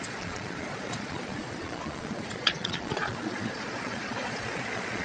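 Shallow mountain river running over rocks, a steady rush of water. Two short sharp clicks cut through it, about a third of half a second in and again about two and a half seconds in.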